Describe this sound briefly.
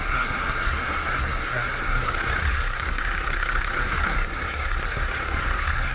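Onboard sound of a go-kart's engine running steadily at speed around the circuit, a constant drone with a low rumble underneath.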